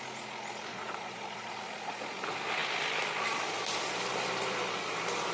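Nissan Patrol 3.3 turbodiesel engine running steadily at low revs as the four-wheel drive crawls through deep dirt ruts. There is a single sharp knock about three and a half seconds in.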